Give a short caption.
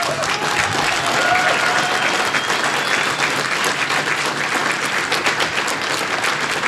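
Audience applauding.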